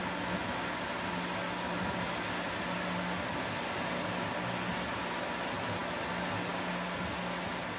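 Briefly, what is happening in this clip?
Tormach PCNC 770 CNC mill running steadily, with a constant hiss from its mist coolant nozzle and a faint hum from the spindle, as a 3/8 inch ball end mill makes a parallel finishing pass across an aluminum engine head.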